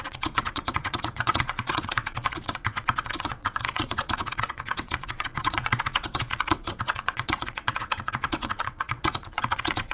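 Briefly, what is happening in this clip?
Epomaker AK61 mechanical keyboard being typed on in a rapid, continuous stream of clicks from its clicky Gateron Optical Blue switches. The stabilizers are only lightly lubed, leaving a little rattle, mostly in the space bar.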